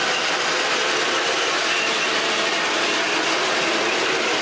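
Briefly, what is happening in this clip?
Model railway train running steadily around the layout, the locomotive's small electric motor and the wagon wheels on the rails making a continuous mechanical running noise.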